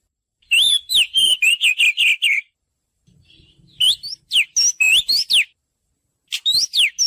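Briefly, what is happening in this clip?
Oriental magpie-robin singing.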